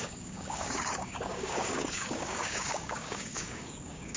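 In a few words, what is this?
wading footsteps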